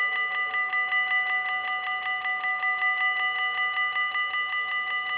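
Dutch level-crossing warning bell ringing in a fast, even rhythm of about five strokes a second, the signal that the barriers are closing for an approaching train.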